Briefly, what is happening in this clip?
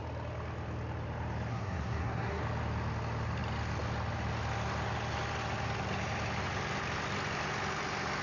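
Engines of a line of antique farm tractors running as they drive past one after another, the sound swelling and fading as each one nears and passes.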